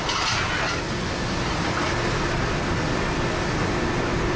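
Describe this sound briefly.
Ceramic plates and plastic dish racks clattering and knocking irregularly in a commercial dish pit.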